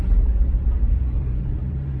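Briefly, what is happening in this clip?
A van's engine running with a low rumble.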